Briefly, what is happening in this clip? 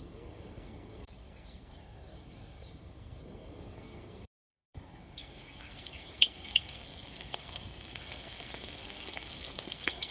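Breadcrumb-coated frog pieces deep-frying in hot oil in a wok.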